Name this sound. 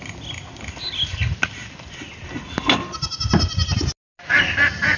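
duck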